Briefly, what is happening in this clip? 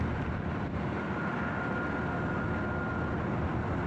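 Amtrak GE Genesis diesel locomotive pulling a passenger train, heard from above over steady road traffic and open-air noise.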